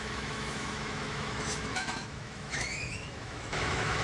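Workshop machinery running with a steady low rumble, and a few metal clicks and a short rising squeak as motorcycle valve blanks are handled. About three-quarters of the way in the sound jumps to a louder, steady cutting hiss as a lathe turns a valve head.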